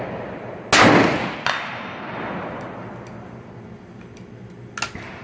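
A single shot from a Tikka T3x Lite rifle in .223 Remington, a sharp crack with an echo that dies away over a few seconds. Fainter sharp clicks follow twice.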